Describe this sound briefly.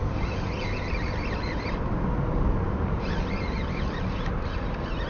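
Spinning reel being cranked steadily to retrieve a lure, under a steady low rumble.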